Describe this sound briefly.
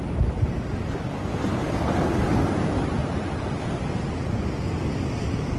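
Ocean surf breaking and washing up a sand beach in a steady, surging roar, with wind buffeting the microphone.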